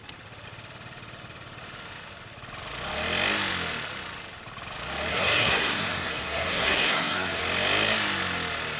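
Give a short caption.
2023 Honda Metropolitan 49cc scooter's single-cylinder four-stroke engine and exhaust, idling on the stand and blipped repeatedly.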